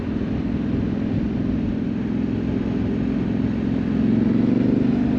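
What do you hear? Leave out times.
Triumph Scrambler 900's parallel-twin engine running as the bike is ridden, its pitch rising several times as it accelerates and dropping back between gears.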